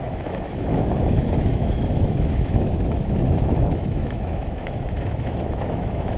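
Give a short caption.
Wind rushing over a body-worn action camera's microphone and skis hissing and scraping on groomed snow during a downhill run.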